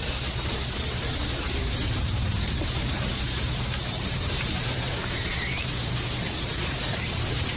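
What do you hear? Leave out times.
Steady outdoor background noise: a low, uneven rumble with an even high hiss over it, and a few faint ticks.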